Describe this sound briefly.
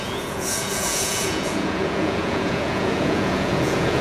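Adelaide Metro 3000-class hybrid-diesel railcar set running in along a station platform.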